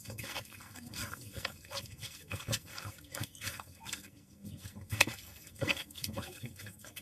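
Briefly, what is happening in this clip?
Hands kneading raw chicken pieces through a wet yogurt-and-spice marinade in a metal kadai: irregular squelches and wet slaps.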